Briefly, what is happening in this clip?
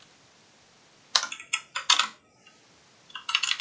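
Typing on a computer keyboard.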